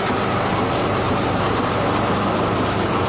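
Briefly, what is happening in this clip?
A trommel screen running: the electric drive motor and rotating screen drum make a steady mechanical noise with a constant hum while soil tumbles through and falls out.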